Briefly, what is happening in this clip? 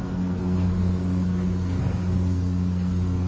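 Loud, steady low mechanical drone, like a motor running, with a deep pitched hum over rushing noise; it cuts in and out abruptly.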